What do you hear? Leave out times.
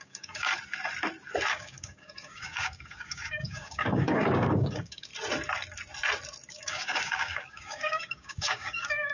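Water dripping and splashing, with scattered knocks and rustles, as a fishing net is hauled in by hand over a small boat.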